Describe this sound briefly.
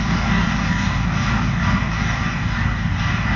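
Compact tractor engine running steadily as it pulls a bush hog (rotary cutter) across a field, with a faint steady whine above the low hum. It grows slightly fainter as the tractor moves away.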